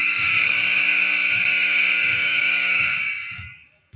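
Gym scoreboard buzzer sounding one long, loud blast of about three seconds, then dying away.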